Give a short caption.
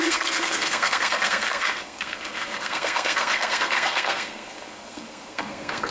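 Tap water running into a bathroom sink in several spells, with wet hands rubbing and rinsing under the stream; the water noise drops back between spells.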